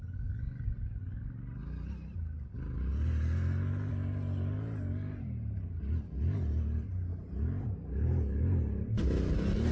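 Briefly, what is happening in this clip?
Dirt bike engine revving up and down under load as the bike climbs a steep dirt hill, getting louder as it comes closer.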